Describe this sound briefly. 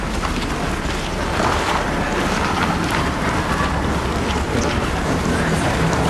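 Wind rumbling on the camera microphone over steady outdoor street noise, while a small car drives past and away up the dirt road.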